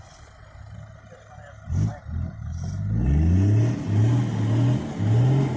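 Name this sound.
car engine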